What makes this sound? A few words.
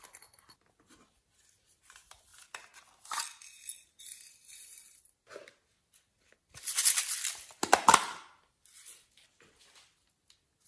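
zipper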